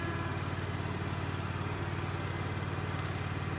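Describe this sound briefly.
Single-cylinder petrol engine of a Rabbit Mower ride-on lawn mower running steadily at mowing speed, with an even low hum.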